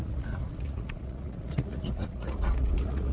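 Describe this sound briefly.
Car engine and tyre noise heard from inside the cabin while driving.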